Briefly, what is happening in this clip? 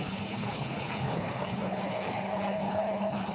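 Engines of several demolition derby cars running and revving together, their pitch rising and falling unevenly as the cars maneuver.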